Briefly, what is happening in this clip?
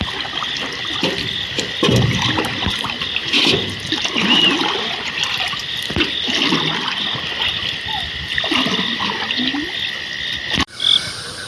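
A fishing net being hauled by hand out of the water into a wooden boat: irregular splashes and drips of water with knocks against the hull.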